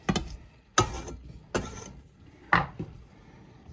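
A knife chopping chocolate in a stainless steel mixing bowl: four sharp knocks of the blade against the bowl, roughly a second apart, each with a short metallic ring.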